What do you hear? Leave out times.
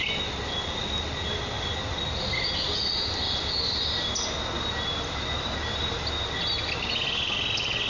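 Rainforest ambience: a waterfall's steady rush under a continuous high insect drone.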